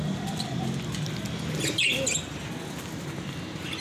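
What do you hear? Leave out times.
Birds chirping.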